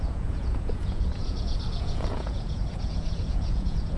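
Outdoor ambience: a high, fast-pulsing animal trill that starts about half a second in and carries on, over a steady low rumble.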